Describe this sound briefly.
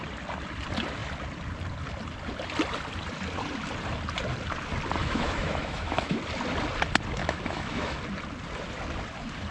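A steady rush of wind and lapping lake water.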